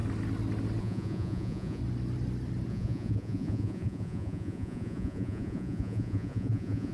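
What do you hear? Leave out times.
Nissan Terrano's engine labouring under load as the truck climbs a muddy riverbank, its revs rising and falling.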